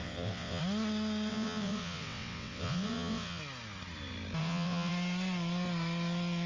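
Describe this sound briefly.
Stihl MS462 two-stroke chainsaw cutting through a felled tree trunk.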